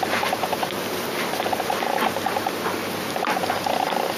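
A four-week-old kitten licking and sucking on a person's fingers: faint, quick rhythmic wet clicking, several small clicks a second, with a few sharper clicks in between.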